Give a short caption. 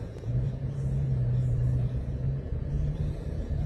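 Low rumble of a motor vehicle engine running close by.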